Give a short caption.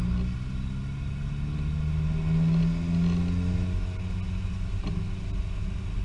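Remapped Vauxhall Z20LET 2.0 turbocharged four-cylinder engine and exhaust heard from inside the cab, pulling away and accelerating through the gears: its pitch climbs several times and breaks off at each gear change.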